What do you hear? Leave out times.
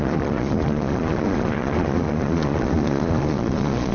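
Steady wind buffeting the camera microphone, a continuous low rumble with no break.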